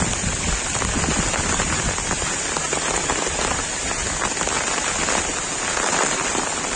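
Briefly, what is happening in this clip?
Heavy monsoon rain falling steadily: a dense, even hiss speckled with many individual drops striking close by.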